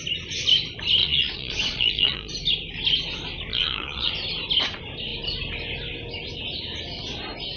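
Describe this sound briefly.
Small songbirds chirping and twittering, many short overlapping calls.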